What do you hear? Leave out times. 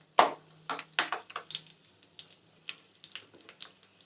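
Metal spoon clinking and scraping against a small steel strainer as peanuts are stirred and turned over in hot oil: irregular light clicks and rattles.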